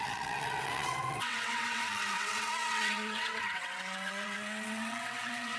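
A car drifting in donuts: tyres squealing steadily while the engine revs high, its pitch rising and falling, with an abrupt change in the sound about a second in.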